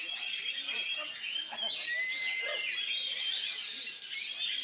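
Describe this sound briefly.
Many caged oriental magpie-robins (kacer) singing at once in competition: a dense, unbroken tangle of overlapping whistles and chattering phrases, with some short held whistled notes.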